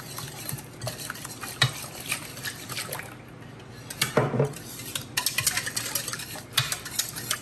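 Wire whisk beating eggs and half-and-half in a ceramic mixing bowl: a fast run of irregular clicking and scraping taps of the wires against the bowl, with a louder knock about halfway through.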